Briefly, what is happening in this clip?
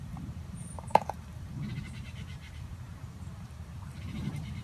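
Siberian husky gnawing and chewing a steak bone, teeth scraping and working at the bone.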